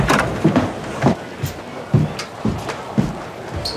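Footsteps of hard-soled heeled shoes on a wooden floor, a brisk run of sharp clicks at about two to three steps a second.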